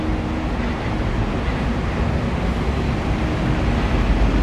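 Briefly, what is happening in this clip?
Road traffic under a flyover.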